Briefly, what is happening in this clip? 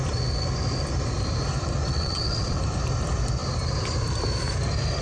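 Insects chirping in a steady, evenly pulsing rhythm over a low background rumble, with faint scattered crunching clicks as a puppy gnaws a raw chicken head.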